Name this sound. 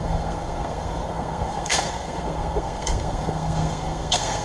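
crack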